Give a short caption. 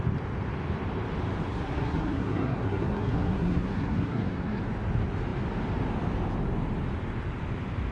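Steady road traffic noise, a continuous hum of passing cars with no distinct events.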